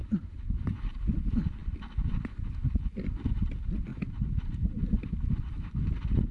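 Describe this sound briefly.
Mountain bike clattering over a rough stone track: a dense, irregular run of low knocks and rumble from the tyres striking rock and the bike shaking over it.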